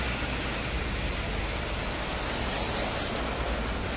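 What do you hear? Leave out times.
Road traffic on a busy city street, a steady wash of passing cars and vans.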